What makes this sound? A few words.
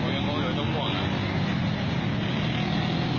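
motor scooter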